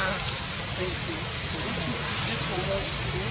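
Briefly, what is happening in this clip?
Insects droning: a steady, unbroken high-pitched shrill.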